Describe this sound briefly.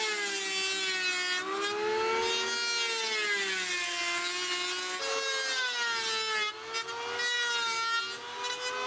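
Electric hand planer shaving a wooden plank: a loud motor whine that wavers up and down in pitch over a rough cutting hiss.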